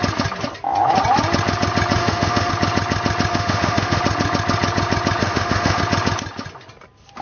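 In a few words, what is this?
petrol engine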